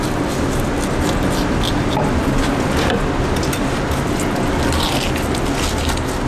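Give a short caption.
Knife filleting a large yellowtail on a plastic cutting board.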